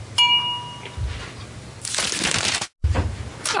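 A glass tea mug clinks once, a short bright ding that rings briefly, followed a little later by a short noisy sound.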